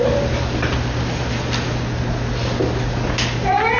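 A quiet pause in a lecture hall: faint room tone with a steady low hum and a few faint clicks. Shortly before the end comes a brief high-pitched wavering sound, a squeal or cry of unknown source.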